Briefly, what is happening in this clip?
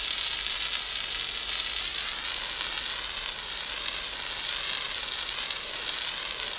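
Water jet from a garden hose spray nozzle hissing steadily as it strikes a rendered wall and splashes.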